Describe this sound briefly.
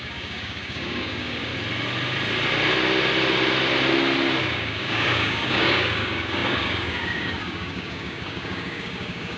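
Honda scooter engine running steadily, revved up now and then, several swells in loudness, while it runs on injector cleaner fed through a hose into the fuel line to clear carbon from the injector nozzle.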